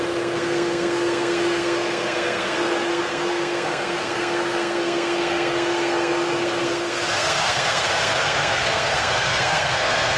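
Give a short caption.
Boeing 787-9's General Electric GEnx turbofan engines. First a steady whine over a hiss.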